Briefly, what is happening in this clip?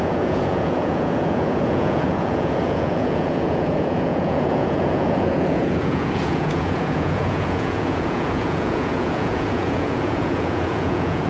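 Cabin noise of a rubber-tyred Montréal Métro train in motion.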